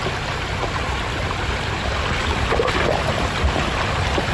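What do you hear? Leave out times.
Water trickling along a rocky trail rut, with the low running of a 2021 Jeep Gladiator Willys crawling slowly over it. Scattered knocks of its tyres on the rocks come and go.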